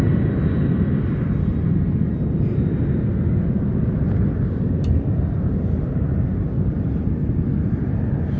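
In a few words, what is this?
rumble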